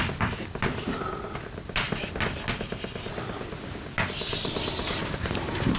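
Chalk writing on a blackboard, faint: a series of short sharp taps and strokes, then a longer drawn stroke from about four to five seconds in.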